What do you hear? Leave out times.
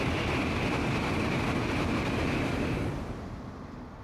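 Tōkaidō Shinkansen high-speed train passing over a river bridge.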